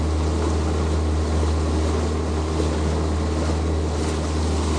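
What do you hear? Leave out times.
Boat motor running at a steady speed: a constant low drone over an even hiss of wind and water.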